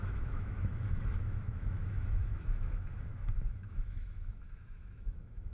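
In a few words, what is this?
skiing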